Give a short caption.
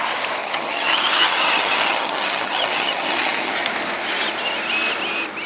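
Birds calling with short, repeated chirps over a steady outdoor background hiss.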